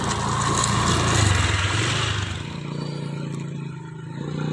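Motor scooter's small engine revving as it struggles through deep mud, fading away after about two and a half seconds. A quieter steady low engine hum carries on after it.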